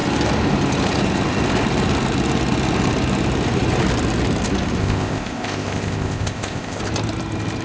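Off-road utility vehicle's engine running while driving along a bumpy grass track, easing off a little near the end, with a few sharp clicks and rattles.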